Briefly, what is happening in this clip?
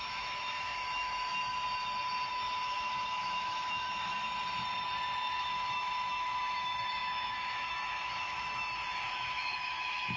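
H0-scale model train running, with a steady high whine that grows gradually louder as the train comes closer.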